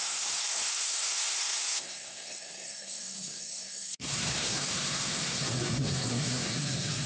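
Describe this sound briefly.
Steaks sizzling on a hot gas grill, a steady high hiss.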